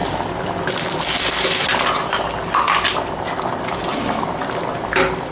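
A metal spoon clinks and scrapes against a steel pan and a mixer jar as coarsely ground chickpea paste goes into simmering gravy. There is a patch of hissing about half a second in, and a few sharp clinks near the end.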